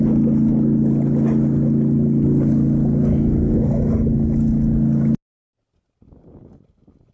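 Boat motor running steadily, an even low hum that cuts off suddenly a little over five seconds in.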